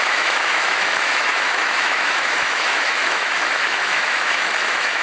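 Audience applauding: dense, even clapping that holds steady.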